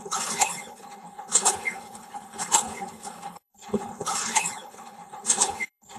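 Water pouring from a miniature hand pump's spout into a steel bowl, over a steady hum, with a sharp metallic clink about once a second. The sound cuts out abruptly twice.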